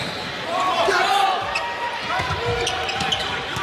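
Volleyball rally in a large hall: steady crowd noise with scattered voices, and a few sharp hits of the ball in the second half.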